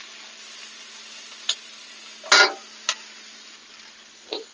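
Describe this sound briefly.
Wood ear and portabella mushrooms with onion and banana pepper sizzling in a hot wok as they are stir-fried.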